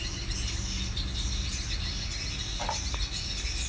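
Steady high-pitched insect chirping over a low, steady rumble, with one faint, brief sound about three seconds in.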